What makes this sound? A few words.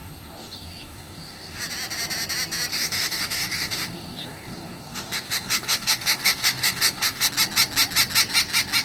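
babbler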